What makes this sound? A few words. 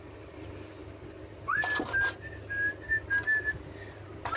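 hammer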